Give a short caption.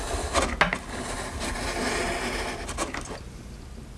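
Hot glue gun worked along a foam board seam.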